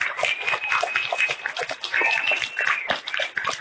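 Audience applauding, with two long, high-pitched calls from the crowd held over the clapping.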